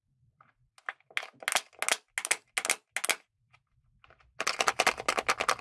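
Thin plastic surprise-toy container crinkling and crackling in the hands as its sealed film lid is peeled open: a string of sharp separate crackles, then a dense rapid crackle near the end.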